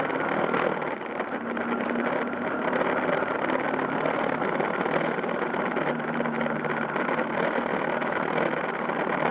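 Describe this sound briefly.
Yamaha Fazer YS250 motorcycle's single-cylinder engine running while riding along at town speed, mixed with steady wind and road noise. The engine note rises and falls slightly.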